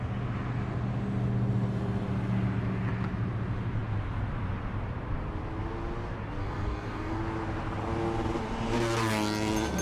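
A motor vehicle's low steady hum over a haze of traffic-like noise, its pitch rising in the second half, then a loud swelling whoosh just before the end, as of a vehicle passing close.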